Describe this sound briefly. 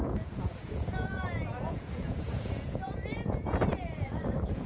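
Wind buffeting the microphone of a camera on a moving boat, over the rush of choppy sea water and a low rumble.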